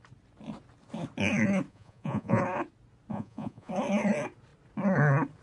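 Pig calls: a run of short, pitched grunting squeals, each under a second, with brief pauses between them.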